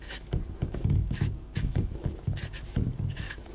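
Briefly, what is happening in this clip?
Marker pen writing numbers by hand on a board: quick scratchy strokes and small taps, in irregular clusters with short pauses between them.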